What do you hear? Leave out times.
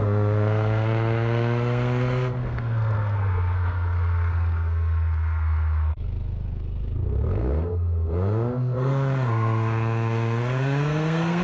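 Toyota GR Yaris's turbocharged 1.6-litre three-cylinder engine heard at the tailpipe through a GRP Engineering aftermarket exhaust while driving. The revs climb and fall back again and again through gear changes and lifts off the throttle, with two stretches of steady cruising tone between.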